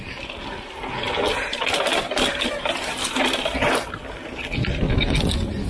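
Mountain bike riding fast down a dirt trail: tyres crunching over dirt and a rapid clattering rattle from the bike over the bumps, heaviest in the middle, with a low rumble about four and a half seconds in.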